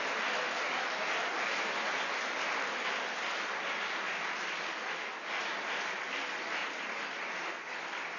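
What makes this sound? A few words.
applause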